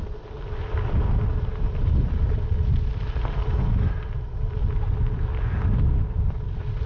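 Wind buffeting the microphone in uneven gusts, with the steady rolling noise of a gravel bike's tyres on a gravel road at speed.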